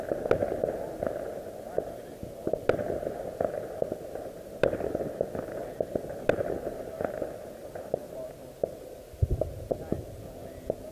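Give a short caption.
Distant fireworks: many muffled bangs and pops at irregular intervals over a continuous low crackle.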